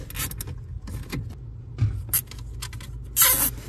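Plastic zip tie being threaded over a bar and pulled tight by hand: scattered clicks and rustles, with a louder zipping rasp near the end as the tie is drawn through its lock. A steady low hum sits underneath.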